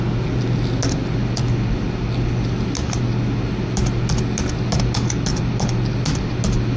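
Keystrokes on a Lenovo S10-3t netbook keyboard as a search is typed: a couple of lone presses, then a quicker run of sharp clicks in the second half, over a steady low hum.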